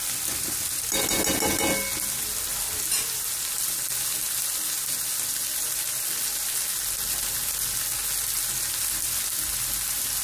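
Chopped tomatoes and spice masala sizzling steadily in oil in a kadai as they cook down. About a second in, a steel spoon clinks against the pan several times in quick succession, with one more clink shortly after.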